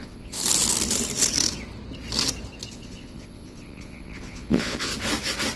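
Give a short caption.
Plastic squeegee rubbing over the paper transfer sheet of a large vinyl decal, pressing it down onto a wetted vehicle panel.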